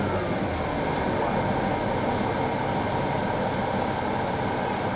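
2002 Neoplan AN-460 articulated bus with a Detroit Diesel Series 60 diesel and Allison B500R automatic transmission running at a steady pace: an even drone of engine and road noise with a thin steady whine over it.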